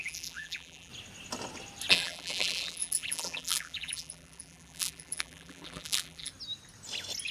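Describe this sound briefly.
Several birds chirping and calling, in runs of quick repeated high notes and trills.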